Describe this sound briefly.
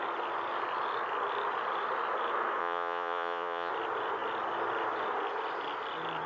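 Steady chorus of insects buzzing and chirping across a grassy pasture.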